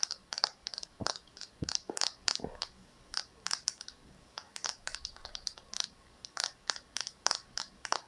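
Fingernails tapping and scratching on the plastic handle of a pink makeup brush, an irregular run of many crisp little clicks and scrapes for ASMR.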